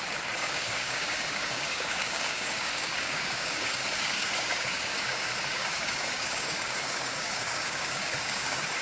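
Steady rush of a waterfall pouring down rock, with the stream below it, an even noise that holds the same level throughout.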